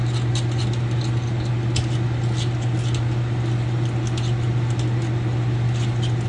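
Copper winding wire from a dryer stator being pulled and handled by hand: many small, irregular clicks and ticks over a steady low hum.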